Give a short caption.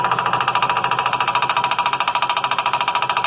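A scroll saw running at slowed speed, its skip-tooth blade stroking up and down as it cuts a thick laminated walnut block. The sound is steady.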